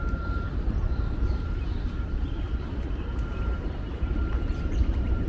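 Outdoor park ambience: a steady low rumble, with a thin high-pitched peep repeating one to two times a second.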